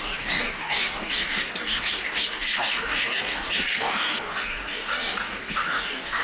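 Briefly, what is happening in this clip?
A flock of egrets calling.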